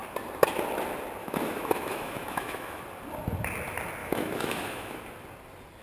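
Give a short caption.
Tennis balls struck by rackets during a rally.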